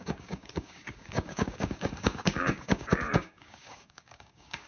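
Cardboard shipping box being cut and pulled open by hand with an ulu knife: a dense run of crackling, scraping and ripping, with a few short vocal noises in the middle.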